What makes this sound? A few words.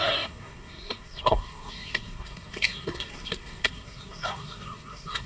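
animal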